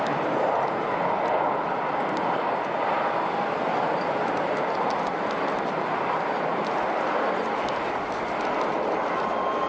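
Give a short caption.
Jet airliner engines running, a steady loud rush with a faint high whine over it.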